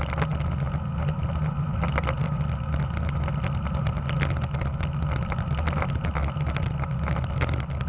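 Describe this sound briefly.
Wind rushing over a handlebar-mounted camera's microphone on a moving road bike, a steady heavy rumble, with tyre and road noise and frequent small knocks and rattles from the cracked asphalt.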